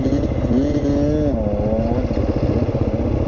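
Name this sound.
dirt bike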